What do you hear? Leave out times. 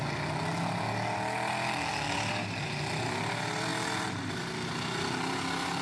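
Demolition-derby vans' engines revving hard as they spin through mud, their pitch rising and falling.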